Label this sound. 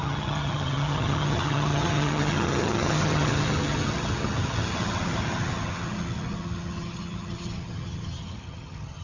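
truck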